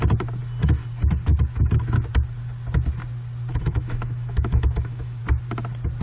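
Typing on a computer keyboard: a run of irregular key clicks over a steady low hum.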